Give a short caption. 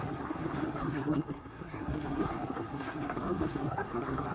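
Steady rush of wind on the microphone and water along the hull of a Santana 525 sailboat under sail.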